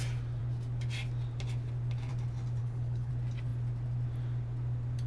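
A steady low hum, with a few faint clicks and brief rustles as tweezers pick up and set small metal washers and screws on a metal chassis.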